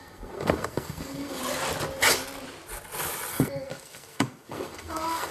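Flocked artificial Christmas tree branches rustling and scraping as sections are pulled from their cardboard box, with cardboard flaps knocked and handled.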